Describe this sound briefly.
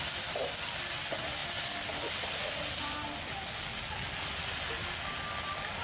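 Food sizzling in oil in a nonstick frying pan as it is stir-fried, with a steady hiss and scattered clicks and scrapes of the spatula against the pan.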